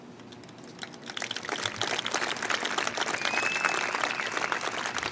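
Audience applauding: many hands clapping, starting about half a second in, building up and then holding steady.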